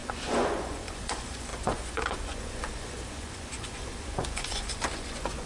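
Scattered small clicks and taps of pliers and plastic fittings being worked at the fuel rail line connection, with one sharp click about half a second in.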